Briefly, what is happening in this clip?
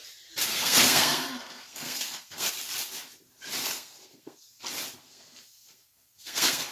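A person rummaging through belongings on the floor: rustling and handling noises in a string of short bursts.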